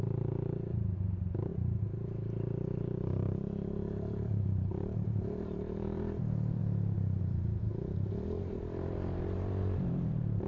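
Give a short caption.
Motorcycle engine running hard under the rider, rising in pitch as it accelerates and dropping back at each gear change, several times over, with short clatters over it.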